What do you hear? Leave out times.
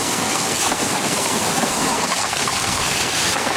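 Snowboard edges sliding and scraping over hard-packed snow in a steady, loud rushing scrape, with wind noise on the microphone.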